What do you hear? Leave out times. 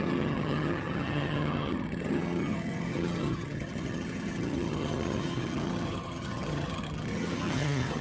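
Dirt bike engine revving up and dropping back again and again in short bursts of throttle, the bike being worked at low speed through dense brush on a steep technical climb.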